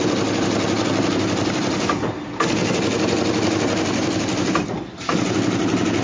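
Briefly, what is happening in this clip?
Miruna G800 semi-automatic box stitching machine driving wire staples into corrugated cardboard box seams at about 700 staples a minute: a fast, even clatter of strikes over the hum of the machine's drive.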